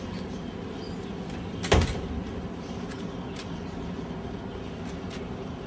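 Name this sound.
knock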